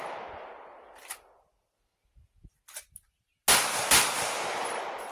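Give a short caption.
Smith & Wesson M&P 2.0 Spec 9mm pistol fired.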